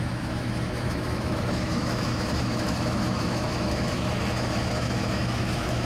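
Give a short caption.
Model B&O steam locomotive running on a layout: a steady hiss over a low hum, with no clear chuff rhythm.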